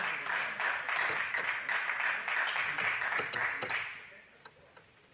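Spectators clapping, a dense spread of many hand claps that dies away about four seconds in.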